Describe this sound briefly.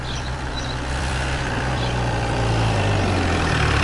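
Birds chirping in short, quick repeated calls.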